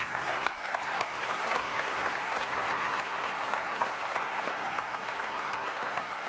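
A large audience in a concert hall applauding, steady dense clapping that starts right after the speaker's last sentence and keeps going.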